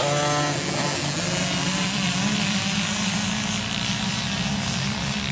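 Small youth dirt bike's engine revving up sharply as the rider pulls away, then running hard and steady at high revs. Near the end it drops off as the bike moves away.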